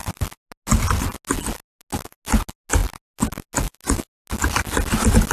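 Computer keyboard typing: an irregular run of key clicks and taps, two or three a second.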